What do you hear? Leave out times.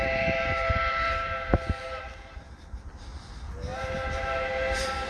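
Locomotive air horn sounding three long blasts. Each is a chord of several steady tones, and the later two bend up in pitch as they start.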